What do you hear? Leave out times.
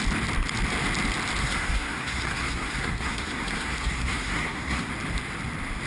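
Gale-force mountain wind buffeting the camera's microphone: a gusty low rumble under a steady hiss.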